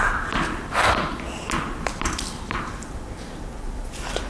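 Scattered sharp taps on an indoor tennis court between points: a tennis ball bouncing and players' footsteps. The taps are unevenly spaced, the loudest right at the start, and they thin out in the second half.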